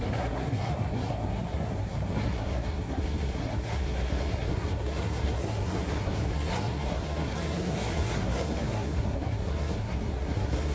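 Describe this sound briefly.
Tram running along street-running rails, heard from on board: a steady low rumble of wheels and running gear with a few sharp clicks from the wheels on the track.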